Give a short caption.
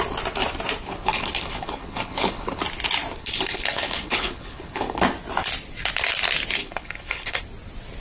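Paper and cardboard packaging of a Samsung tablet box being handled: irregular rustling and crinkling of the paper sleeve and cardboard inserts.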